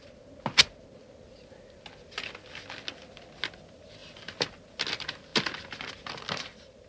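Stiff paper crackling and rustling as a letter is opened and unfolded by hand, with a sharp crack about half a second in and bursts of crinkling later on.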